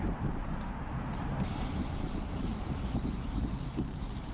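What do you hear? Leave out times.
Wind and road noise rumbling on a handlebar-mounted camera while a road bike rides along a street with car traffic.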